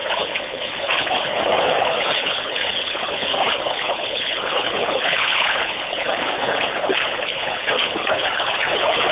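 Waterhole ambience from a wildlife webcam's microphone: birds calling over a steady wash of background noise, with a few short splashes from the elephant calves wallowing in the mud.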